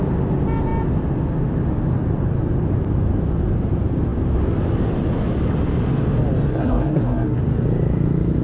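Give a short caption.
Riding a motor scooter in busy city traffic: the scooter's engine runs steadily amid a continuous rumble of other motorbikes and cars on the road.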